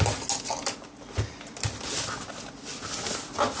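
Scattered clicks and knocks of handling, loudest right at the start, as an analog multimeter and its test probe are set against a metal chassis on a workbench.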